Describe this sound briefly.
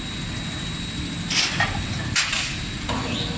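Automatic forging line running.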